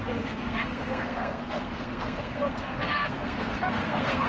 Donegall Square N, Belfast, UK - Belfast City Hall
Recording of more locals and visitors passing at the junction that intertwines city centre, daily shopping, and commuters. There is a lot more chatter in the nearby area as people are heading home due to the new Lockdown 2 in Belfast beginning.
Northern Ireland, United Kingdom, 16 October 2020